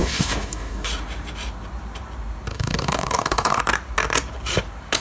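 Scissors cutting a sheet of printed paper: blade snips and paper rustling, with a run of quick snips about three seconds in and a single sharp click near the end.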